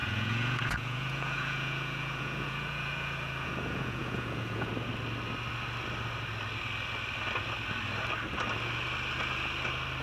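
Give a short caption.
ATV engine running on a rough dirt trail, its pitch rising and falling with the throttle.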